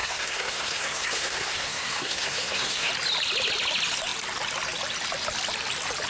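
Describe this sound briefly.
Shallow river water running and trickling steadily.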